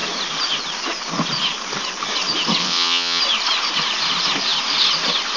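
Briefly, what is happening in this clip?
Daytime bush ambience.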